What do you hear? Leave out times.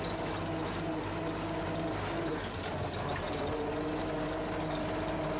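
MTZ-50 tractor's four-cylinder diesel engine running steadily under way, heard from inside the cab.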